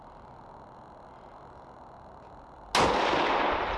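A single 6.5 Creedmoor rifle shot from a Bergara B14 bolt-action about three seconds in, its report echoing on for over a second.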